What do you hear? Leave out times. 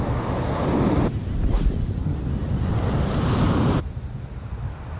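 Ocean surf breaking and washing up the beach, with wind buffeting the microphone.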